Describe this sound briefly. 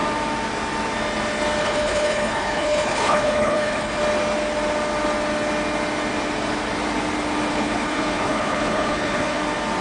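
CNC machining center's router spindle cutting a groove through a plywood panel: a loud, steady mechanical whine over cutting noise.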